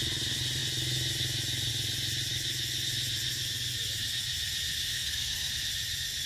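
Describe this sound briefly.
Steady, high insect chorus buzzing continuously.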